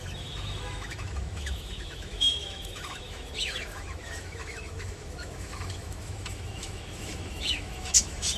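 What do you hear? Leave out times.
Budgerigars chirping and warbling in short high calls.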